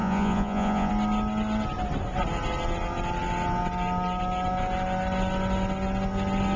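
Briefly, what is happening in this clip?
Porsche 968's 3.0-litre four-cylinder engine heard from inside the cabin on track.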